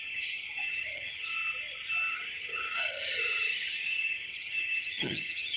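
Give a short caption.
Insects droning steadily in the roadside trees, one of them pulsing at an even beat.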